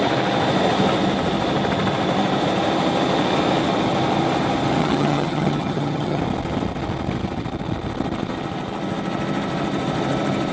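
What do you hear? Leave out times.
Steady drone of a helicopter's engine and rotor, with a few steady tones through it.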